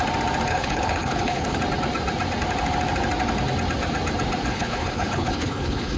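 A JUKI MF-7923 three-needle industrial coverstitch sewing machine running at speed, stitching fabric with a fast, even mechanical rattle. It stops about a second before the end. This is a test seam after rethreading to cure skipped stitches and thread breaks.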